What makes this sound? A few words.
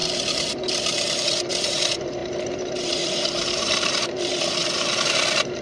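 wood lathe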